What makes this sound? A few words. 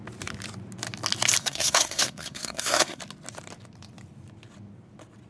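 card pack wrapper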